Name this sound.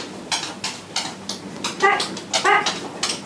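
dog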